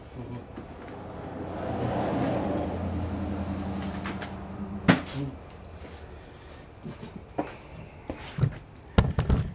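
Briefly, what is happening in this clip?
Scattered knocks, clunks and rattles of hands handling tools and parts in a workshop.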